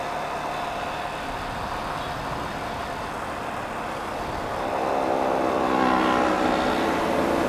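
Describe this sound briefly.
Motorcycle ridden along a city road: the engine runs steadily under wind and road noise.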